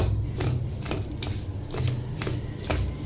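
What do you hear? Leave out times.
Flour being mixed by hand with yogurt and ghee in a steel bowl: dry rustling and frequent light, irregular clicks and taps against the metal bowl, over a low steady hum.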